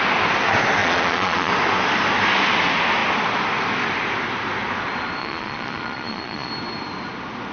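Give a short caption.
Street traffic noise.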